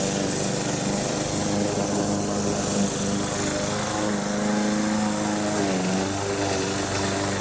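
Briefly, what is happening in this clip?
A geothermal drilling rig's engine runs steadily, with a hiss on top.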